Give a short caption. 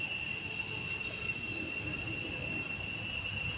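A steady, unbroken high-pitched insect drone, with a low rumble underneath.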